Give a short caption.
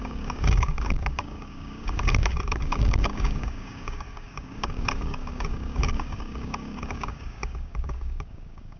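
KTM 530 single-cylinder four-stroke dirt bike engine revving up and down as it is ridden over a rough off-road trail, with clattering knocks from the bike over the rocky ground.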